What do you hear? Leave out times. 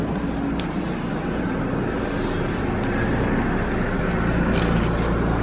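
A square sheet of origami paper rustling and crinkling as it is folded and creased by hand, with scattered sharp crackles, over a steady low rumble.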